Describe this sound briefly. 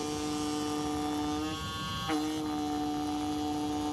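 CNC oscillating knife cutting machine running, its knife head giving a steady buzzing hum as it cuts sheet material, over a low rushing noise.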